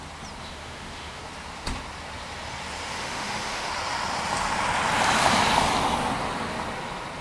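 A road vehicle passing by: a rushing noise that swells over a few seconds, peaks about five and a half seconds in and fades away. A single sharp click comes about one and a half seconds in.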